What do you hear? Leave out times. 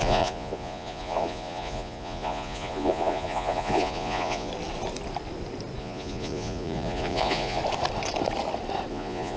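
Close handling noise from bank fishing: rustling with scattered sharp clicks and knocks.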